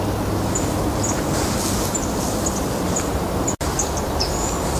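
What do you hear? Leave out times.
Many short, high calls of small songbirds scattered throughout, over a low steady hum.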